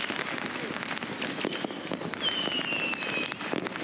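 Many fireworks and firecrackers going off at once, a dense run of bangs and crackles. Midway, a whistling firework glides down in pitch for about a second.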